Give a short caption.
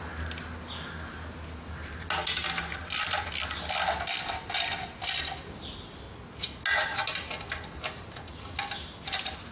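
Socket ratchet clicking as the bolts of an automatic-transmission oil filter (strainer) are tightened, in two runs of quick clicks.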